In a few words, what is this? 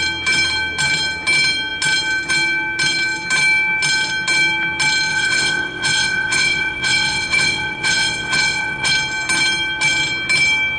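crossing bell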